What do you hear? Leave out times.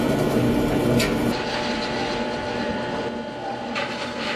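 Large metal-spinning lathe running while long hand-held spinning bars press and rub on the rotating metal disc being formed into a satellite antenna dish.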